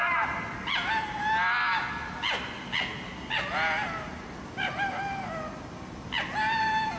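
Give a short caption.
Red fox barking at night: a long series of short yelping barks, each rising and falling in pitch, coming in bouts with brief gaps between them.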